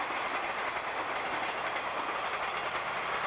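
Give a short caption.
Passing train.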